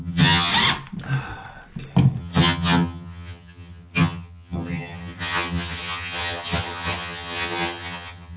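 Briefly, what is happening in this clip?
Milwaukee FUEL cordless drill-driver running in short bursts to drive the mounting screws of GFCI outlets.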